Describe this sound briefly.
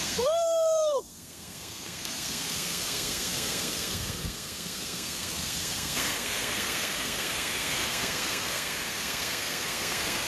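Waterfall rushing in a steady, full flow.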